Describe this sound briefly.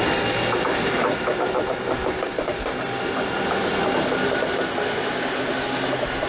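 Pacific National 81 class diesel-electric locomotive 8128, with its EMD two-stroke V12, approaching and passing.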